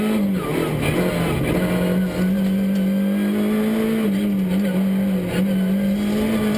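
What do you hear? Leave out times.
Škoda Fabia R2 rally car's four-cylinder engine at full stage pace, heard from inside the cabin: revs climb steadily and drop sharply at each gear change, repeating many times.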